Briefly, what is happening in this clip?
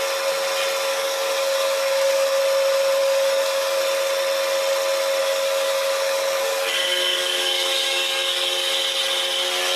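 Vertical milling machine running a carbide end mill to cut a slot in a metal block: a steady whine throughout.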